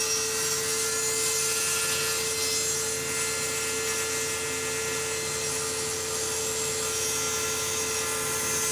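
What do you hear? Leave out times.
Table saw running with a steady whine.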